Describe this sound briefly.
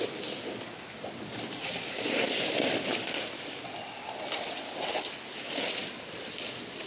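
Dry leaves and twigs rustling and crackling in irregular bursts as a person shifts about on leaf litter inside a shelter of stacked branches.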